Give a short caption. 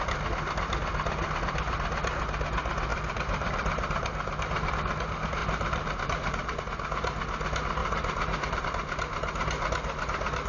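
Vintage tractor engines running as a line of old tractors drives slowly past, the nearest an early John Deere two-cylinder tractor. The engine sound is steady and rhythmic throughout.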